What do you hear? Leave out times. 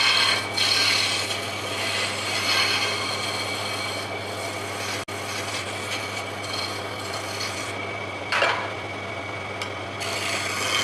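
Wood lathe turning a wooden spindle while a hand-held chisel cuts it, a rough rasping scrape of shavings coming off in repeated passes over the lathe motor's steady hum.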